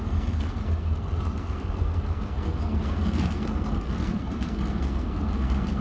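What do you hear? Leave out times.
Interior running noise of TEC tram 7416 on street track: a steady low rumble of wheels and motors.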